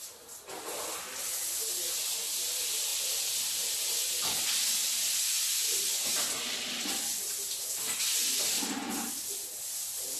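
Water spraying from a newly fitted shower fed through a Jaquar two-inlet diverter. It is a steady hiss of running water that builds about half a second in, with a couple of brief changes in its sound partway through.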